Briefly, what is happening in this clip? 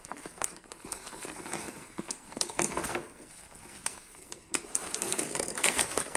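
Plastic bag of hydrated manioc starch for tapioca crinkling and rustling with many sharp crackles as it is handled and the starch is measured out.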